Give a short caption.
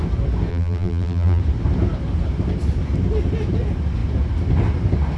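Interior running noise of a Hankyu Kobe Line electric train car under way: a steady low rumble of wheels on rail, with scattered knocks from rail joints.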